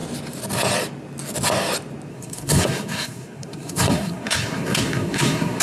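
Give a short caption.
Chef's knife cutting ham on a bamboo cutting board. The blade scrapes and knocks on the wood in an uneven run of slices.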